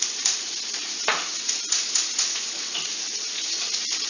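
Ground-beef hamburger patties sizzling in a grill pan over a high gas flame: a steady frying hiss broken by frequent sharp crackling pops of spattering fat.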